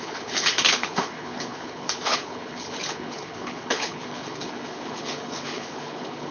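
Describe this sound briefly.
Cardboard-and-plastic toy box being handled: scattered rustles and scrapes of the packaging.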